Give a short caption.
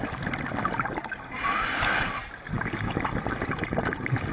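Scuba diver breathing through a regulator underwater.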